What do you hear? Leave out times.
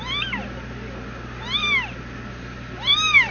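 Cat meowing.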